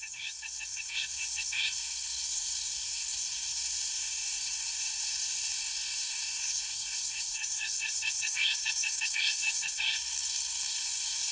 Soundscapes > Nature
Recorded in Chiang Rai, Thailand. 2015. With recorder Sony PCM D50 <3.